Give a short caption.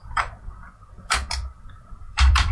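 Computer keyboard keystrokes: about six separate sharp clicks at uneven intervals as a search term is typed, over a faint low hum.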